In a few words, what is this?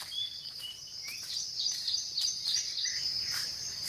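insects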